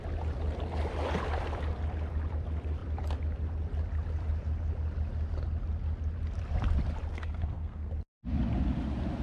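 Sea water washing over shoreline rocks, with a low wind rumble on the microphone and a few light clicks. The sound drops out for a moment about seven and a half seconds in.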